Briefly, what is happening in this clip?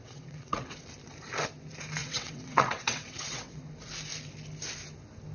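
Plastic cling wrap crinkling and crackling in irregular bursts as it is peeled off a bundle of long beans, over a low steady hum.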